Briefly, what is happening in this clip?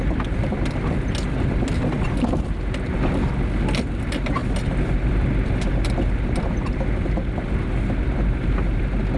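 Car cabin noise while driving slowly over a rough, unpaved dirt road: a steady low rumble from the engine and tyres.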